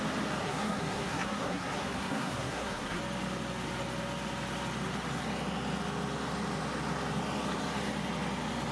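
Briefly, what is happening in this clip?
Caterpillar excavator's diesel engine running steadily under hydraulic load as the arm and bucket dig mud from a water-filled ditch.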